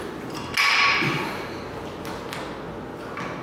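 A single sharp metallic clank with a short ringing decay about half a second in, as a plate-loaded EZ curl bar is lifted from the floor. A few faint clinks from the bar and plates follow.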